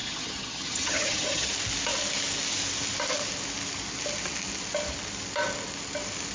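Shrimp sizzling in a hot nonstick pan while a wooden spatula scrapes them out, with a string of short knocks of the spatula against the pan. The sizzle grows louder about half a second in, and a faint steady hum runs underneath.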